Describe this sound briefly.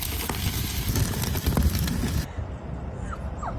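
Pugs whining for food.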